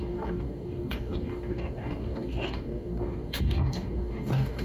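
Close-up chewing of a mouthful of soft street taco, with small wet mouth clicks throughout. Two louder low thumps come about three and a half and four and a half seconds in.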